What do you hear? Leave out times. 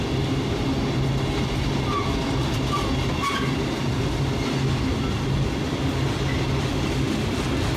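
Container freight train's flat wagons rolling past at speed: a steady rumble of wheels on rail with clickety-clack over the rail joints.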